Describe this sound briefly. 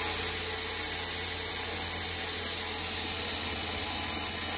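Brushless electric motor of a 1/10-scale Tamiya Honda Civic RC car (FF-03 chassis) held at speed in a tyre-smoking burnout: a steady high whine with hiss.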